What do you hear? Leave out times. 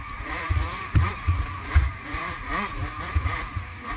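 Dirt bike engine heard from an onboard camera at racing speed, its pitch rising and falling as the throttle is worked over rough desert ground. Frequent low thumps run under the engine throughout.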